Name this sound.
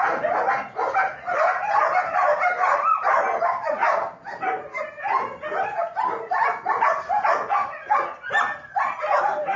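dog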